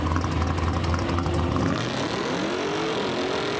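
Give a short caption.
Chevy S-10 drag truck's carbureted engine revving hard in a burnout, the revs swinging up and down several times.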